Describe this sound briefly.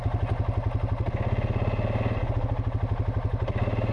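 Quad ATV engine running at low speed as it pulls up a rutted dirt trail.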